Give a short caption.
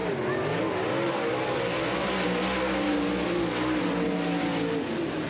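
Engines of a pack of dirt-track race cars running around the oval, several engine notes overlapping and wavering steadily as the cars circle.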